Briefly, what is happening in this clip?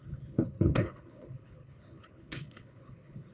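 Sharp metal clicks and clacks of pistol parts handled on a wooden table: two single clicks.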